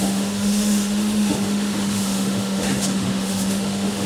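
Cape Fox Hill Tram funicular car climbing its track, heard from inside the car: a steady hum with a constant low tone and a few faint clicks.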